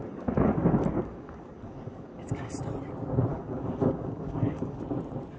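Thunder rumbling as a thunderstorm moves in, with light rain starting to fall; the rumble swells and fades, loudest about half a second in and again around three and a half seconds in.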